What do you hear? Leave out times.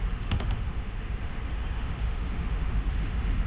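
Gale-force wind gusting against a house, heard from inside a bedroom.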